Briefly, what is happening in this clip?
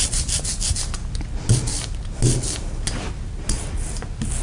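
Rubber brayer rolled back and forth through wet yellow and pink water-soluble block printing ink on an inking slab, blending the two into orange.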